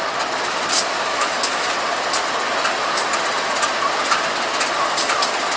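Diesel freight train rolling past: the steady run of BNSF locomotives and autorack cars, with wheels clicking over rail joints about once or twice a second.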